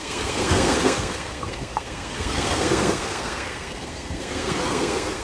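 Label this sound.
ocean waves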